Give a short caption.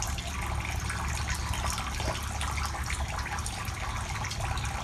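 Water running steadily into a shallow tiled tank, a continuous splashing flow with a low steady hum underneath.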